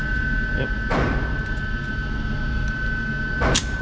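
Gunshots ring out in an indoor shooting range: one smeared, reverberant report about a second in and a sharper, louder one near the end, over a steady hum. A short click comes right at the start.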